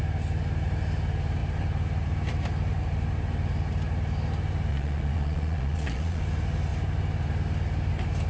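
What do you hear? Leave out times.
Semi truck's diesel engine idling steadily, a low rumble heard from inside the sleeper cab. A few faint clicks from a knife working a potato.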